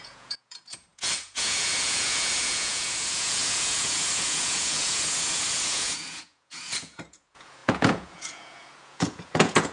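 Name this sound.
impact wrench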